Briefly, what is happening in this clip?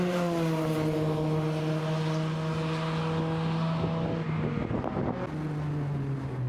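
Opel Kadett GSi race car's four-cylinder engine under hard load, heard from inside the cabin.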